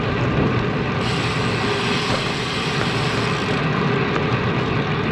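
Steady wind rush on an action camera's microphone with road bike tyres rolling on asphalt; a brighter hiss joins in for a couple of seconds in the middle.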